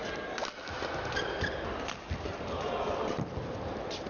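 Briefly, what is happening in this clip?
Badminton rackets striking a shuttlecock in a fast doubles rally.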